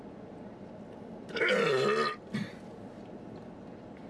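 A man belching loudly once, about one and a half seconds in, lasting under a second, with a brief second sound just after. A steady background hum of the car cabin runs underneath.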